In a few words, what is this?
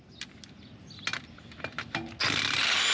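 impact wrench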